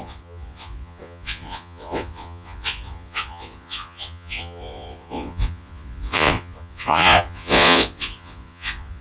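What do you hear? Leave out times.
Close-miked mouth sounds of eating and drinking: sips from a cup, swallows and small wet clicks and smacks.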